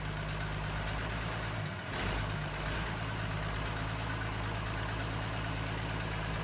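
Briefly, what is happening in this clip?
Ex-combine-harvester six-cylinder Ford diesel engine running on a stand, mostly at a steady idle.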